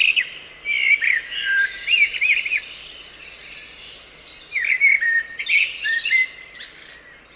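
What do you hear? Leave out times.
Small songbirds singing and chirping in quick, varied phrases, in several bouts with short lulls between.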